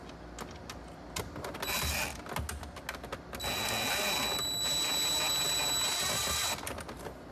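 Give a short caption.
Cordless drill-driver driving bolts into a double-DIN dash kit.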